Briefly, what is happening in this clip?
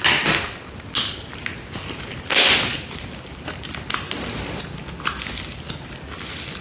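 Blue and white slime squeezed and folded by hand, giving an irregular run of wet crackles and pops.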